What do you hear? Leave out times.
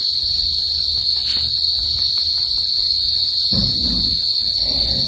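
Crickets singing, one continuous high-pitched trill, with a few soft low thumps here and there.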